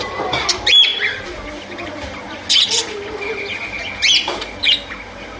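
Budgerigars chirping: a handful of short, sharp, high-pitched calls scattered about a second apart, some with a quick sweep in pitch.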